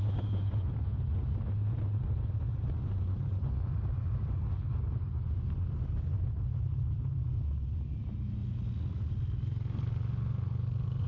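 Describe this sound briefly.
Aprilia Tuono V4 motorcycle's V4 engine running at steady cruising revs with a low rumble of wind and road noise.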